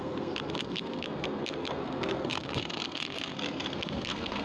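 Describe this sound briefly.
Steady rumble and dense rattling clicks of wheels rolling over paving stones, the ride jolting the camera mount.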